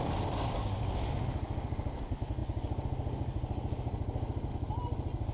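Single-cylinder ATV engine idling; about one and a half seconds in it settles into a slower, lumpier pulsing beat.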